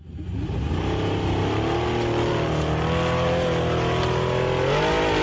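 Off-road racing buggy's engine running hard at high revs as it climbs a steep sand hill under load, its pitch rising a little near the end.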